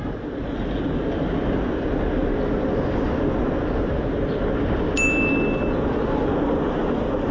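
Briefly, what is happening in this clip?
Steady wind and road rush from riding an electric scooter through traffic.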